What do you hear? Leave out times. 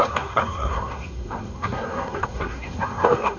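Chickens clucking.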